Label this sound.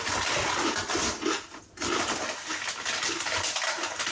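chewing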